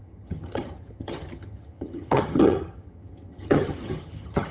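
Hard-anodized cookware and its cardboard packaging knocking and clattering as pieces are lifted out of the box: about six separate knocks, the loudest about two seconds in.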